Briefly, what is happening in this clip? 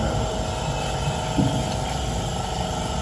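Steady drone of a machine running in the background.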